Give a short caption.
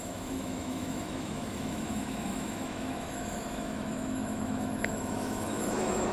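Electric locomotive pulling a train slowly into a station.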